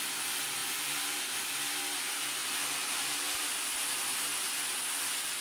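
Corded electric drill running steadily at full speed, boring a hole into the base of a wall.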